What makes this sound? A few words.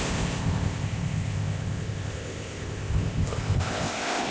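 ocean waves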